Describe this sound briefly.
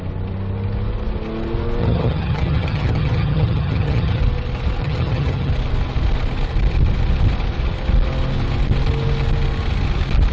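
Porsche 997.1 GT3's flat-six engine heard from inside the cabin at track speed.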